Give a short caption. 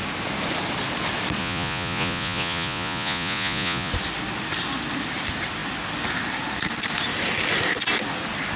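Steady hiss of light rain.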